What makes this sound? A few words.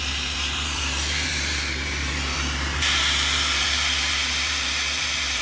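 air compressor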